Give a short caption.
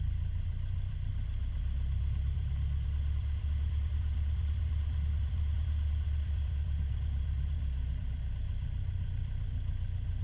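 Single-engine propeller airplane's piston engine and propeller running at low taxi power, a steady low drone that shifts slightly in pitch a few times.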